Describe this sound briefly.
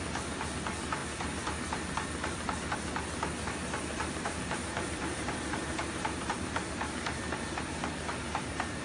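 CHM synchro-fly paper sheeter running, cutting a paper web into sheets.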